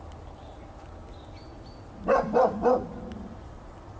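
A dog barking three times in quick succession, a little over two seconds in.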